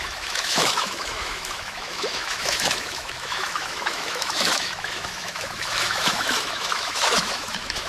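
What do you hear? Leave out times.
Muddy water rushing and splashing through a freshly raked breach in a beaver dam, with irregular splashes and scrapes as a potato rake drags mud and sticks out of the gap.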